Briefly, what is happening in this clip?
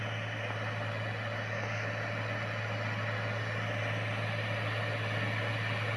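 Torpedo tractor's diesel engine working under load as it pulls a plough through stubble. It grows louder as it approaches.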